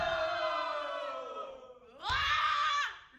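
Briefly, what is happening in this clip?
A group of dancers in a huddle chanting and shouting together as a team rallying cheer. Several short calls lead into one long held shout.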